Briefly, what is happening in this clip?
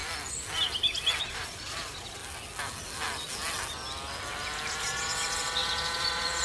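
Small electric motor of a miniature model tractor whining steadily as it spins a belt-driven grinding wheel.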